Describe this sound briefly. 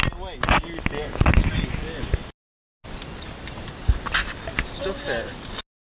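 Knocks, scraping and rustling as several people scramble about in a cramped space, mixed with bursts of voice.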